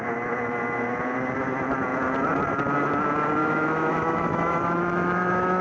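Racing kart engine heard from the driver's seat at race speed, its pitch rising steadily through the second half as the kart accelerates.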